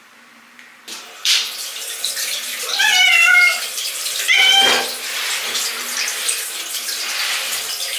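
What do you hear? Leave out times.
Domestic cat meowing over and over, about ten separate calls, many sliding down in pitch, echoing in a tiled shower stall.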